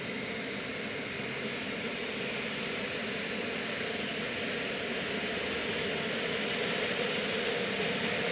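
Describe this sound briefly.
BK 117 rescue helicopter running on the ground with its main rotor turning: the whine of its twin turbine engines and the whoosh of the blades.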